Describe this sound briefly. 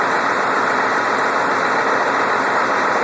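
Freshly rebuilt Ford 7.3 IDI turbo diesel V8 idling steadily.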